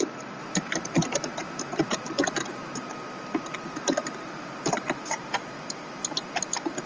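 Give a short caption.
Typing on a computer keyboard: irregular light keystroke clicks in uneven runs with short pauses between them.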